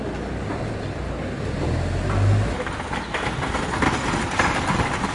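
City street traffic: a vehicle's low rumble builds and fades in the first half, then louder, denser traffic noise follows.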